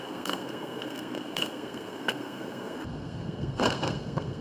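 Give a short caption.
Plastic retaining tabs of a 2020–2022 Toyota Corolla front grille clicking as they are pressed down and snapped free of the bumper cover.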